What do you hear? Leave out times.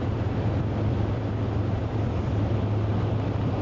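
Steady low hum and rumble of a vehicle in motion, unchanging throughout.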